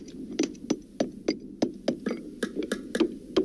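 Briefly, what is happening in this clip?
Recorded hammering, pitched down.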